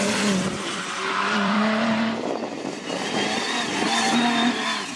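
Mitsubishi L200 rally pickup driven hard on a dirt stage: the engine note holds steady, rising and dipping a few times, over the hiss of tyres sliding and throwing up dirt and gravel.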